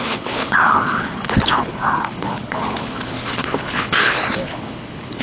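A woman whispering softly in short breathy snatches, with a few faint clicks between them.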